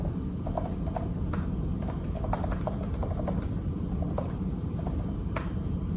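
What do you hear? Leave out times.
Typing on a keyboard: a run of irregular soft key clicks with short pauses, over a steady low background hum.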